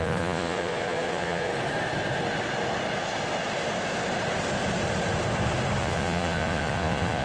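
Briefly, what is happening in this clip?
Freight train hauled by a VL80K electric locomotive rolling past, wagon wheels clattering over the rails in a steady, loud rush.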